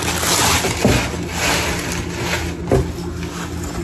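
Clear plastic packaging crinkling as it is pulled off a small folding cooler bag, with two sharp thumps, about a second in and again near three seconds.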